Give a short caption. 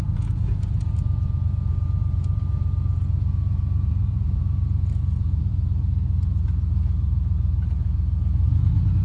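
Truck driving along, with a steady low engine and road rumble.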